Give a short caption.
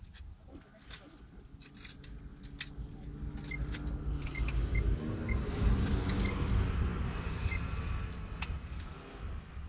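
Knife cutting burbot fillets into small chunks on snow-packed ice: scattered soft taps and clicks.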